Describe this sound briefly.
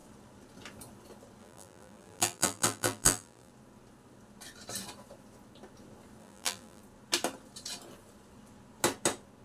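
Long metal spoon stirring masala in a stainless-steel pressure cooker, knocking against the pot's rim and sides.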